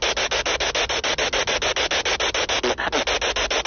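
P-SB7 Spirit Box speaker sweeping down through the FM band: a steady hiss of radio static chopped into short pulses about ten times a second as the receiver steps from one frequency to the next.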